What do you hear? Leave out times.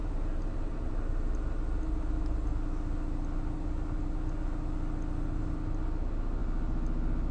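Hot air rework station blowing onto a phone circuit board to reflow the solder under a new power-amplifier chip. Its motor hums steadily.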